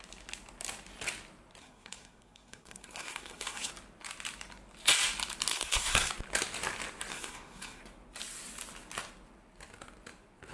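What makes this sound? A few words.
plastic bag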